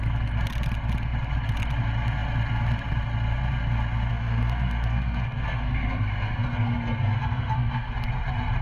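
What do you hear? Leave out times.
Coleman CT200U mini bike's 196cc single-cylinder engine running under way.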